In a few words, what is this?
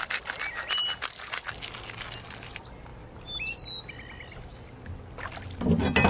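pepper grinder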